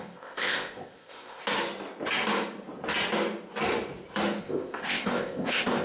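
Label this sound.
knocks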